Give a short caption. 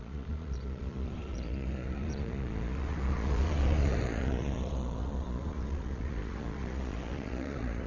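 Motor traffic passing: a steady low rumble with two vehicles swelling and fading.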